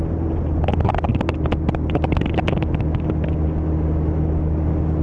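Motorcycle engine running at a steady cruising speed, heard from the rider's own bike over wind noise. From about a second in, a flurry of sharp clicks or rattles goes on for a couple of seconds.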